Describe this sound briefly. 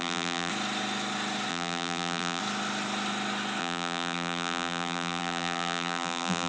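Yanmar 3GM30 three-cylinder marine diesel running steadily at idle.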